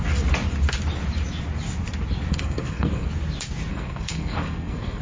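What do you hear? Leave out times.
Shoelaces being threaded through the eyelets of a new white leather sneaker: soft rustling and handling noise.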